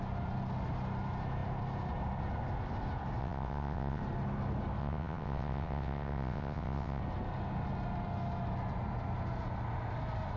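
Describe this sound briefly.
Royal Enfield Himalayan's 411 cc single-cylinder four-stroke engine running steadily while riding at a slow, even pace, with a constant rush of wind and road noise.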